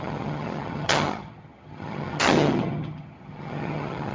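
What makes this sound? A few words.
gunshot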